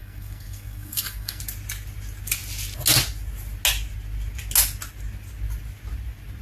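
Handling of a partly disassembled Nokia N93 phone: a scattering of small sharp clicks and taps from plastic and metal parts. The loudest comes nearly three seconds in, just after a short rustle, and two more come about a second apart after it.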